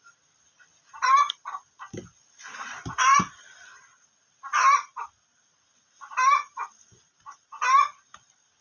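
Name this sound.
chicken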